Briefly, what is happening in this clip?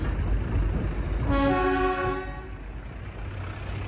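Darjeeling Himalayan Railway toy train running with a steady low rumble.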